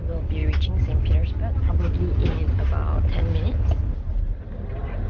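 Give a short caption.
Sleeper-train carriage running, a loud steady low rumble inside the corridor.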